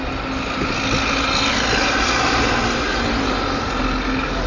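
A passing motor vehicle heard over street traffic. Its noise, with a few steady tones in it, swells towards the middle and eases off near the end.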